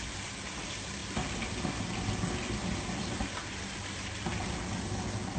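Onions and tomatoes cooking in oil in a pot on a gas burner, a quiet steady sizzle.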